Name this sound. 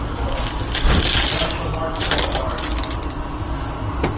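trading cards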